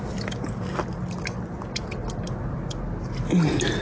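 Scattered small clicks and crackles of a crystal and loose rock debris being handled, with one short, loud, voice-like sound falling in pitch about three and a half seconds in.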